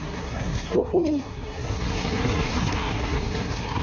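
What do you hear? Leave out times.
Mountain bike descending a dirt trail: steady rushing tyre noise with the bike rattling and knocking over roots and stones.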